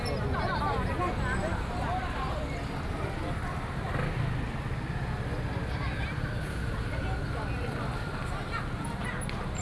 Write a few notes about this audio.
Very many people in the park, Distance came the sound of fireworks, Traffic Sound, Please turn up the volume a little. Binaural recordings, Sony PCM D100+ Soundman OKM II